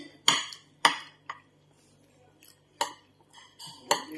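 Metal fork and spoon clinking and scraping against a ceramic dinner plate during eating: about five sharp clinks, the two loudest in the first second or so.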